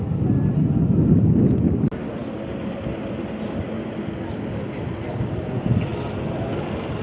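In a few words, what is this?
crowd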